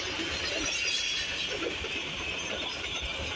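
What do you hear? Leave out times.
Chinese-built passenger coaches of an express train rolling past, with the steady running noise of their wheels on the rails.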